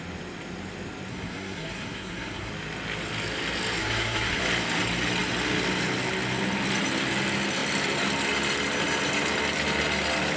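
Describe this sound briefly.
Sangi Railway ED45 electric locomotives with nose-suspended (axle-hung) traction motors, hauling a freight train past at speed.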